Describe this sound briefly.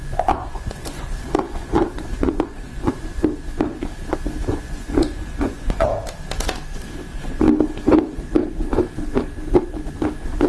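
Close-miked crunching and chewing of a chunk of dry yellow clay, a dense run of crackling crunches as it is bitten and ground between the teeth.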